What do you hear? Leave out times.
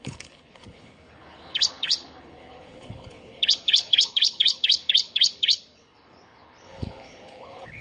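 Caged bar-winged prinia (ciblek) singing in its 'ngebern' style.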